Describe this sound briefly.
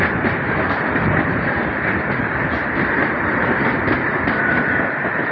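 Kalka–Shimla narrow-gauge toy train rolling along, with a steady rattle and clatter of wheels on the track and the coach bodywork, heard from outside the coach window.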